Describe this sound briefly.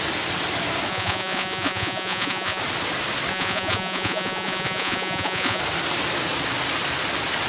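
Man-made waterfall splashing over rocks: a steady, even rush of falling water.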